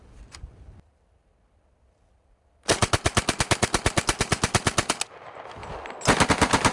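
MP40 submachine gun firing on full auto: a burst of about two and a half seconds at roughly nine or ten shots a second, then a second burst a second later. The first burst is preceded by a few fading shots and a short pause.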